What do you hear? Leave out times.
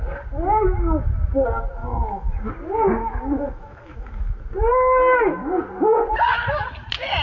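Excited shrieks, squeals and laughter from people playing hot potato with a water balloon.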